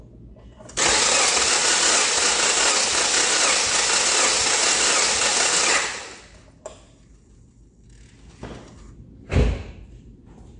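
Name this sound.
engine cranking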